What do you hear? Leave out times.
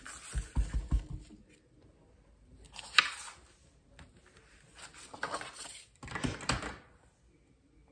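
Clear acrylic stamp block pressed and rocked onto paper on a craft mat while stamping an inked fern image.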